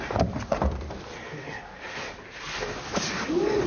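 Knocks and bumps of a large upholstered furniture piece being shoved out through a window frame, several in the first second and more near the end.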